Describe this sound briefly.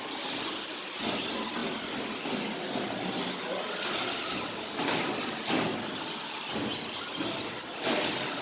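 Radio-controlled 2wd short course trucks racing on a polished concrete floor: electric motors whining and tyres squealing.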